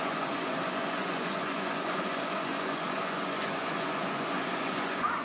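Steady rushing hiss of hot-spring water running into an outdoor foot bath.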